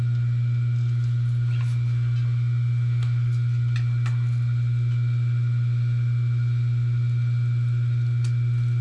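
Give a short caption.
Steady electric motor hum: one low, unchanging drone with a few faint clicks scattered through it.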